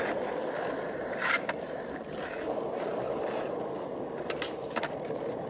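Skateboard wheels rolling steadily over a textured court surface, a continuous gritty rumble broken by a few sharp clicks.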